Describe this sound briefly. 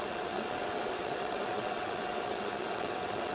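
R410A elevator air conditioner running with its compressor on: a steady mechanical hum with one constant tone, while the compressor builds pressure at the capillary-tube inlet during a capillary pressure test.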